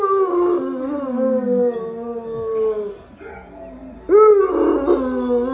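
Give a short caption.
Bernese Mountain Dog howling.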